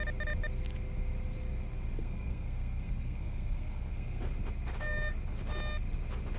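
Metal detector giving short pitched beeps as it passes over a target: one about half a second in, then two more near the end. Under them run a faint steady hum and hiss.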